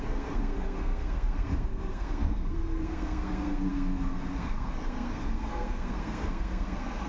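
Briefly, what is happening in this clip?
Inside a Solaris Urbino 18 IV electric articulated bus on the move: a steady low road rumble.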